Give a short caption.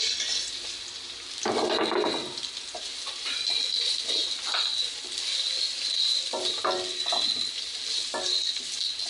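Sliced onions sizzling as they fry in a pot, stirred with a spatula that scrapes and taps against the pot over and over.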